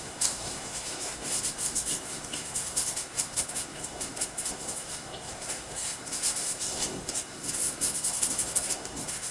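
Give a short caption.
Cloth rubbing over a wooden saw handle: a faint, dry swishing in many short strokes.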